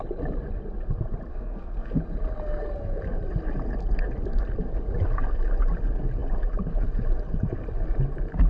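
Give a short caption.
Underwater water noise: steady gurgling and rushing of water over the camera, with scattered sharp clicks.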